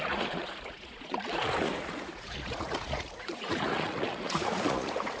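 Water splashing and gurgling around a kayak being paddled, the sound swelling and easing with the strokes.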